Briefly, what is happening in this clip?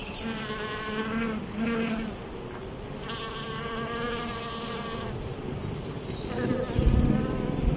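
A bee buzzing as it flies among low flowering plants, the buzz swelling and fading in several spells as it comes close and moves away.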